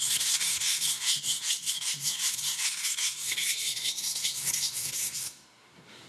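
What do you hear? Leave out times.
A cheap soft-steel IKEA kitchen knife sharpened on the fine side of a cheap, water-soaked hardware-store whetstone: quick back-and-forth strokes of the blade scraping across the wet stone.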